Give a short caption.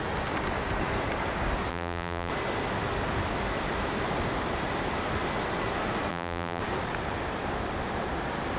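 Steady rush of wind across the microphone of a paraglider in flight, an even noise heaviest in the low range.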